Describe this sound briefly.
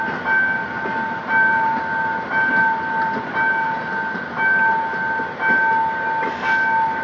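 Loaded passenger coaches hauled by a GM GT-22CW-2 diesel locomotive rolling past at close range on jointed track. Over it runs a steady, evenly pulsing warning tone from the level-crossing signal.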